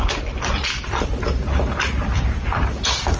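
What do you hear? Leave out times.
Close-miked chewing and crunching of crisp fried quail, with wet mouth smacks coming as a dense, irregular run of crackly clicks.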